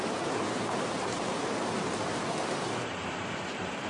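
Floodwater from an overflowing river rushing past: a steady noise of moving water, which turns a little quieter and duller about three seconds in.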